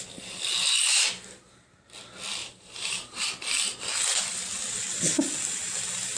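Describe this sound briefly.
Battery-powered toy robot spider switched on, its small motor giving a steady high buzz as its legs rattle across a wooden floor.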